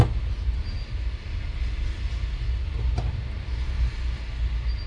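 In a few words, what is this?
repair tools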